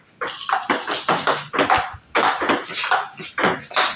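Table tennis rally: the plastic ball clicking sharply off the paddles and the table in quick succession, about three to four hits a second.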